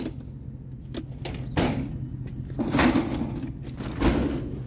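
Clunks and scrapes of a bulky item being shifted into place in a vehicle's cargo area, about five knocks and slides in all. A steady low hum of an idling engine runs underneath.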